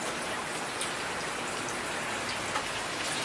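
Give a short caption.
Heavy rain falling steadily: a dense, even hiss of rain with scattered sharper drop ticks.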